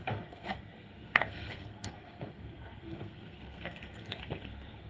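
Water poured from a plastic bottle into gram-flour batter in a plastic bowl, with a wire whisk clicking against the bowl now and then.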